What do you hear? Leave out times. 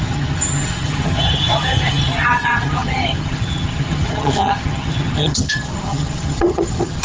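Hand wrenches clinking and clanking on steel front-suspension parts as nuts and bolts are loosened, over a steady low shop and traffic rumble.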